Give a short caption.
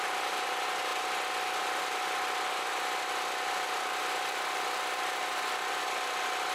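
Portable generator engine running steadily, a loud constant drone with a steady hum.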